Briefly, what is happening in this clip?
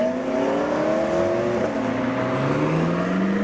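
McLaren supercars' twin-turbo V8 engines accelerating away one after another. The engine note climbs, drops at each upshift and climbs again, over and over as successive cars pull off.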